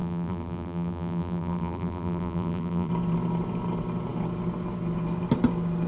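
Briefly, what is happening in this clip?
A steady machine hum with a few sharp clicks and knocks.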